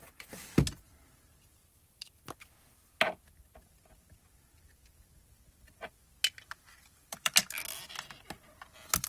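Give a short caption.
Stamping handling noises: scattered clicks and taps of a stamp positioner's hinged acrylic lid and a clear photopolymer stamp as it is picked up and inked, with short rustles between.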